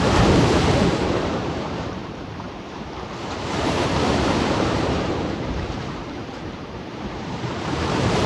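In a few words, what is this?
sea waves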